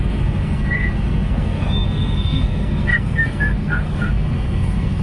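Steady low outdoor rumble, with a thin high whistle held for about a second and a half around one and a half seconds in, followed by a run of short chirps that step down in pitch.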